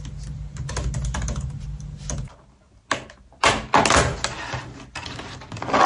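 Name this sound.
plastic container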